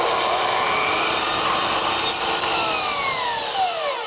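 DeWalt miter saw running and cutting through a strip of panel moulding, then winding down after the cut, its whine falling in pitch over the last second or two.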